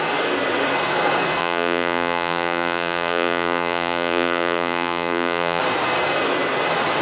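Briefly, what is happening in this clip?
Truck-mounted hot-water extraction carpet cleaner working a carpet: a steady rush of vacuum suction through the powered cleaning tool and its hose, with a thin steady whistle.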